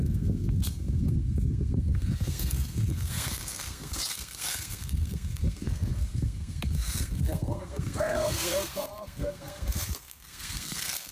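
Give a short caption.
Dry leaf litter rustling and crackling as a dead whitetail buck is handled and shifted on the ground.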